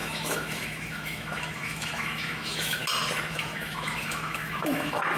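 Dishes, pots and utensils clattering during cooking, with scattered clinks and two sharper knocks, one about halfway through and one near the end.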